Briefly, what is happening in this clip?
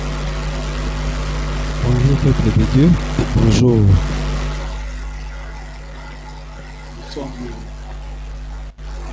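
Steady hiss and mains hum from a church sound system.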